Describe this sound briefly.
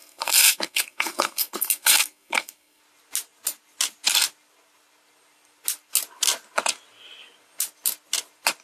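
Side cutters snipping through the wire leads of RGB LEDs: sharp clicks, often two to four in quick succession as each LED's leads are trimmed.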